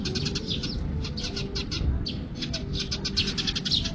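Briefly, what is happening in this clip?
Tabby cat making soft, short, low calls several times while being stroked, over steady high-pitched chirping in the background.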